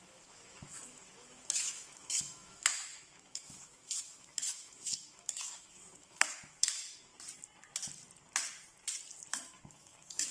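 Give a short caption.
A cooking utensil stirring thick ground meat and tomato sauce in a stainless steel pan, scraping and clacking against the pan's side and bottom.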